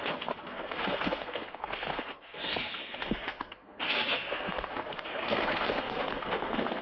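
A crowd of vultures feeding on a carcass: a dense, continuous scuffle of flapping wings, jostling and tearing at the flesh, with several harsh hissing calls.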